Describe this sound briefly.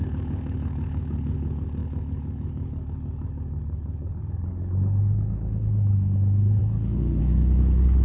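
Pickup truck engine running at a steady low speed as the truck pulls away along a dirt track, slowly fading.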